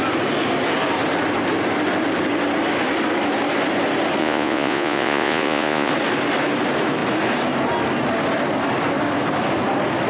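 A pack of dirt-track modified race cars running together, their V8 engines making a loud, steady, dense din inside a domed arena.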